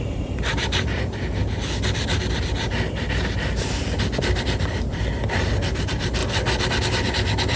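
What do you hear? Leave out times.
Graphite pencil shading on paper.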